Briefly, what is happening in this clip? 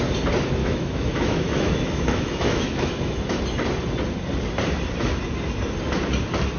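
New York City Subway R211A train running past on the elevated steel structure, its wheels clacking over the rail joints in a rapid string of clicks.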